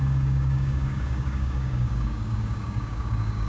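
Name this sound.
rumble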